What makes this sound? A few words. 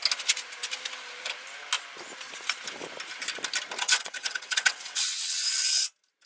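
spray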